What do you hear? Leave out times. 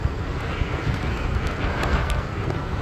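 Strong wind buffeting the microphone: a steady, loud rumbling noise with a few faint ticks.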